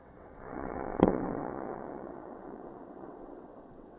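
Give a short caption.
The fading report of a scoped rifle shot on an open range.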